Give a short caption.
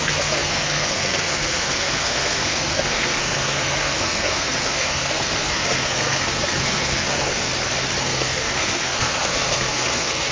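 Steady wash of rippling lake water, with no duck calls. A faint low hum comes and goes underneath.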